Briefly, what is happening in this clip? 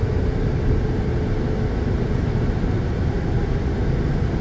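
Interior of a moving city bus: a steady low rumble from the engine and the road, with a faint hum that changes pitch a few times.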